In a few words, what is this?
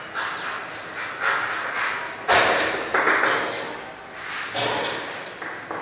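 chalk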